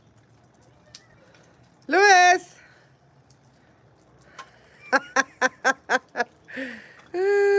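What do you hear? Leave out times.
A child shrieking outdoors.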